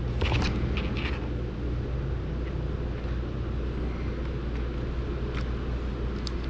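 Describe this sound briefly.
Steady low hum throughout.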